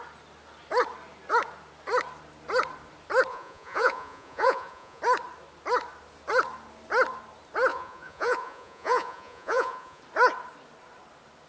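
A dog barking repeatedly at a steady, even pace, about one and a half barks a second, for some ten seconds.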